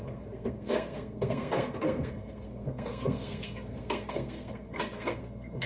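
Scattered light knocks and clunks of kitchen things being handled and set down, about eight short hits spread irregularly.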